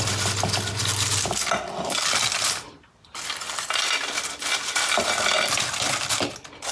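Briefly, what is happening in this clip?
Crisp deep-fried namak para (salted flour-dough strips) clattering and rustling against each other and on tissue paper as they are scooped by hand and dropped into a bowl, in irregular handfuls with short pauses between.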